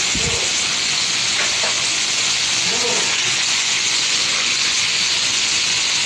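Bananas deep-frying for banana cue in a wide pan of hot oil: a steady sizzle with a few faint crackles.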